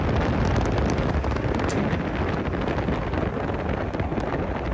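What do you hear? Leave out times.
Car engine droning steadily, heard inside the cabin.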